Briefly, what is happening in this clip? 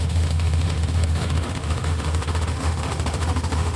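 Fox-body Mustang drag cars idling at the starting line with a steady low rumble, the engines stepping up briefly now and then as the cars roll into the lanes.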